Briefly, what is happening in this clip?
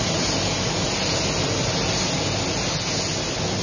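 Iwata Supernova LS400 spray gun hissing steadily as it sprays paint at about 1.8 bar, fully open.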